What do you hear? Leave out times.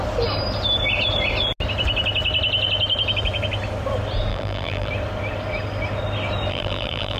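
Small songbirds singing in trees, with several fast trills and short chirping notes, over a faint steady hum.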